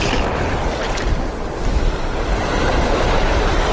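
Small waves washing in over a shallow sandy beach, with wind buffeting the microphone in a low rumble.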